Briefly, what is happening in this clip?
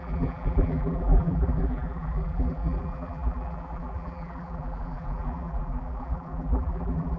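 Small battery-powered RC car's electric motor whining faintly, rising and falling in pitch as the throttle is worked, over a steady low rumble of wind on the microphone.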